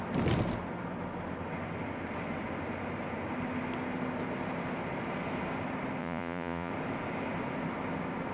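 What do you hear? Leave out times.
Car driving at road speed: steady engine and tyre noise.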